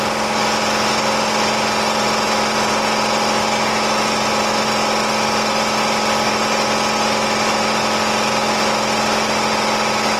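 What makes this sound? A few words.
spray gun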